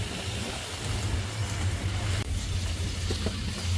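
Safari canter truck's engine running as it drives along, heard from on board: a steady low rumble with road noise. A higher hiss drops away sharply about halfway through.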